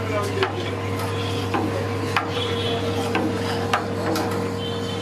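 Metal spoon scraping and clinking against a stainless-steel batter box while scooping white batter over a spiral-cut potato, with a handful of sharp clicks. A steady machine hum runs underneath.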